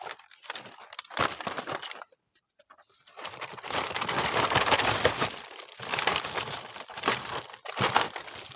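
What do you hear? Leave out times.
Plastic toy packaging rustling and crinkling as packets are handled and pulled from a shelf.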